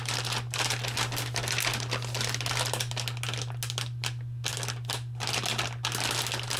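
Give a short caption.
Plastic anti-static bag crinkling and crackling in irregular bursts as a graphics card is handled and worked out of it, over a steady low hum.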